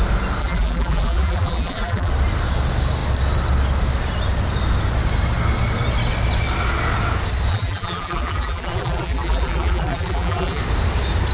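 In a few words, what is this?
bird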